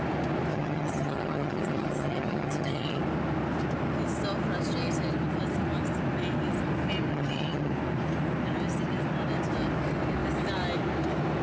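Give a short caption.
Steady, loud roar of an airliner cabin in flight: engine and airflow noise with no break, with scattered small clicks over it.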